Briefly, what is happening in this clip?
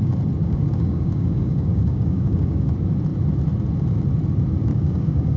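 Steady cabin noise of a Boeing 747-400 climbing out after takeoff: a deep, even rumble of the engines and airflow, with a faint high tone that creeps slowly upward in pitch.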